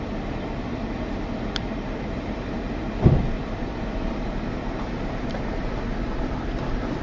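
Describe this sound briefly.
Steady hum inside a car.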